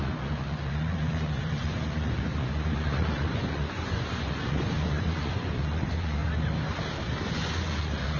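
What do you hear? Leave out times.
Wind buffeting the microphone and choppy sea water rushing and slapping around a small boat, over the steady low drone of a boat engine.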